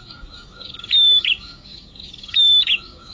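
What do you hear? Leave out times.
Prenjak, a small songbird, calling.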